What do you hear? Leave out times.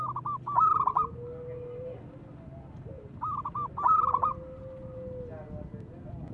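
Zebra dove (perkutut) singing.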